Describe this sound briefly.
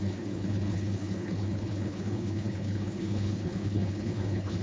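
Old washing machine running with a steady low motor hum that holds unchanged throughout.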